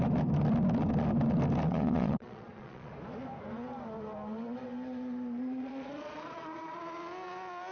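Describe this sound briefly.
Ice-racing car engines revving up and down, heard from the trackside.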